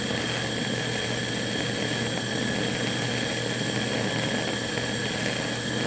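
Lit Bunsen burner running, a steady even hiss.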